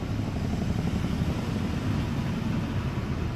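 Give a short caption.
Railway coaches of a charter train rolling past along a station platform.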